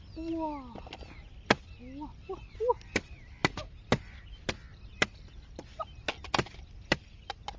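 Machete chopping at a wooden stake: about a dozen sharp knocks, roughly two a second, starting about one and a half seconds in.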